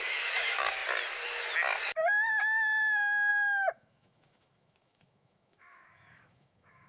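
A loud, dense noise with sharp clicks stops about one and a half seconds in. A rooster then crows once, a single long held call that ends abruptly, followed by two faint short sounds.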